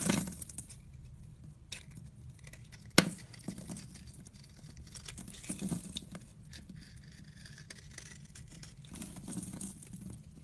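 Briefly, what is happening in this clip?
Utility-knife blade slicing and shaving a dry bar of soap, thin flakes scraping and crackling off in short crisp bursts.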